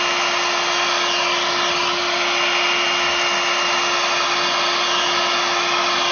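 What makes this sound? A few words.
hair dryer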